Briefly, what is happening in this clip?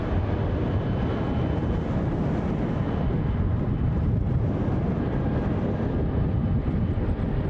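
Jet engines of an MD-10-30F, three General Electric CF6-50 turbofans, spooling up for the takeoff run.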